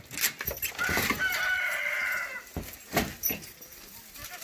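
A rooster crows once, a long call of nearly two seconds starting about a second in, with a few sharp knocks around it.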